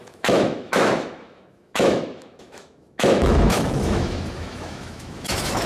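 Rifle gunfire in a narrow stone alley: single shots about a second apart, each with a long echo, then from about three seconds in a longer unbroken stretch of heavier firing that grows louder near the end.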